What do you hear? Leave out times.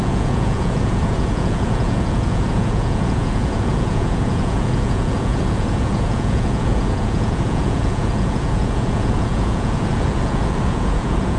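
Semi-truck driving steadily: a constant low engine drone with road noise, unchanging throughout.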